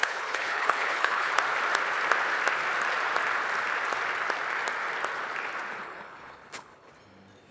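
Audience applause that starts at once, holds steady for about six seconds, then dies away.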